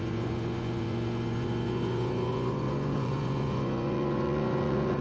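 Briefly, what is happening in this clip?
Engine of a Honda Vario 110 carburettor scooter, bored up to a 55 mm piston (about 130 cc), running under throttle on the road.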